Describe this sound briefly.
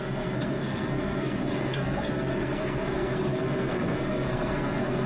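A large pot of water at a full boil over a gas burner: a steady rushing roar with a low hum under it, growing slightly louder.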